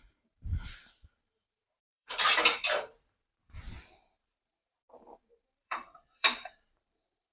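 Dishes handled on a stone kitchen counter: a glass mixing bowl and a ceramic plate. A dull thud, a longer clattering scrape, another soft thud, then two sharp clinks about half a second apart near the end as the plate is set down.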